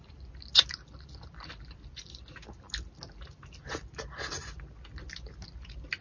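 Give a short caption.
Close-up eating sounds from two people eating tilapia in coconut milk and rice by hand: chewing, sucking flesh off fish bones and licking fingers, broken by scattered sharp smacks and clicks.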